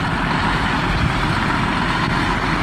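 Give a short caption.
Scania truck towing a double-trailer road train, its diesel engine running as it drives slowly closer and passes, the sound growing steadily louder.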